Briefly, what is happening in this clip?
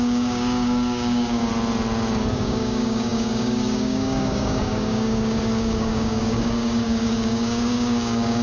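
Drone's electric motors and propellers humming steadily, heard from the drone's own camera.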